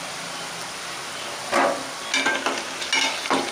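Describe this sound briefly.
Cabbage and onion bondas deep-frying in hot oil: a steady sizzle with sharp pops and clicks every now and then. The fritters are still cooking through before they turn golden.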